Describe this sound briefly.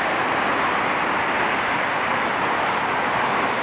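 Steady traffic noise from dense, slow-moving cars and trucks on a multi-lane highway.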